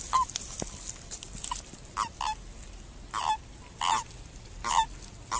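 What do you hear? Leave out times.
Common toads in a mating tangle giving short, croaking calls, about fifteen of them scattered irregularly and often in quick pairs or threes. These are the release calls that males give when clasped by another male.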